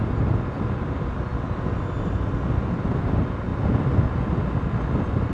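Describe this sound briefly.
BMW R 1200 GS motorcycle cruising at motorway speed: a steady mix of its boxer-twin engine, wind and road noise, unchanging throughout.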